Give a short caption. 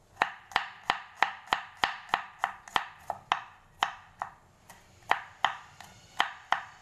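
Kitchen knife chopping garlic cloves on a wooden cutting board.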